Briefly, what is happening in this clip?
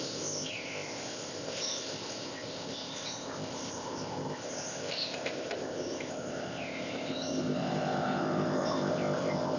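Outdoor ambience.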